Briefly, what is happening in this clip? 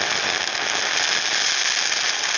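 Stick (shielded metal arc) welding with a 1/8-inch 6010 electrode: the arc crackles and sputters steadily as a root pass fills the gap between the beam's web and flange.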